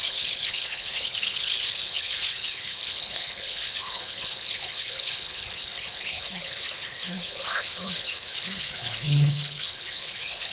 Saint-Omer, France - Étang du Romelaëre - Clairmarais
Étang du Romelaëre - Clairmarais (Pas-de-Calais)
Ambiance matinale
ZOOM H6 + Neumann KM184